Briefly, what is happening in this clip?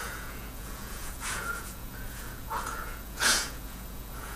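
A man breathing hard after a long set of stand-to-stand back bridges, with about eight sharp, noisy exhalations.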